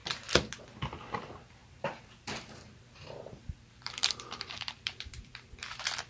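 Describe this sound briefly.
Foil trading-card pack wrappers crinkling and rustling as they are handled, in scattered short crackles.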